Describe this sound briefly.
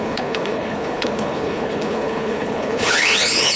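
A few light clicks and knocks from handling a wooden screen-printing frame.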